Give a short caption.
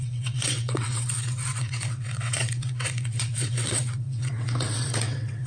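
Photocards being slid into plastic binder pocket sleeves and handled: soft scratchy rustling of card against plastic, with a few sharp clicks.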